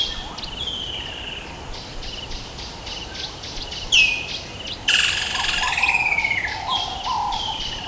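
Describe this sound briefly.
Several birds calling together.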